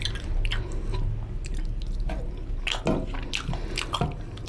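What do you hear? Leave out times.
Close-miked eating by hand: wet chewing and lip smacks over mouthfuls of oily mutton curry and rice, with squelching as fingers mix the curry into the rice. Many short wet smacks and clicks come in quick succession.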